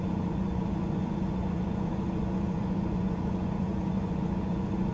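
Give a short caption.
Semi truck's diesel engine running steadily, heard from inside the cab as a low drone.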